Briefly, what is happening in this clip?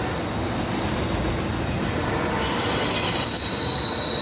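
Freight train rolling past on a curve: steel wheel flanges squeal against the rail in high tones that come and go over the steady rumble and clatter of autorack cars.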